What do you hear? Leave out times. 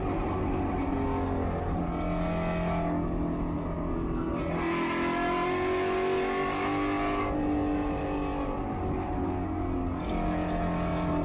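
Race car engine heard from inside the cockpit under hard acceleration.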